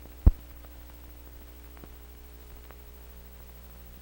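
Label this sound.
film soundtrack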